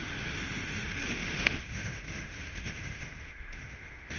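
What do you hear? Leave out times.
Wind noise buffeting the microphone of a camera mounted on a moving car, with road noise underneath.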